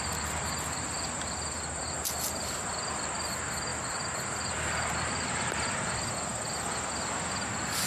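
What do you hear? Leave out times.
Insects chirping steadily in the grass.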